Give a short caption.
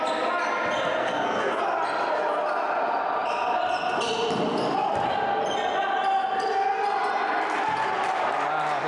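A basketball bouncing on a hardwood gym floor during play, many short thuds, under a constant hum of indistinct voices from players and spectators in the hall.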